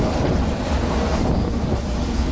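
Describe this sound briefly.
An electric locomotive and its passenger coaches pass close by: a steady rumble of wheels on rail, with clattering over the rail joints and short squeals from the wheels now and then.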